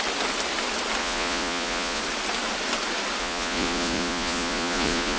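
Steady rain falling: an even hiss dotted with small drop ticks.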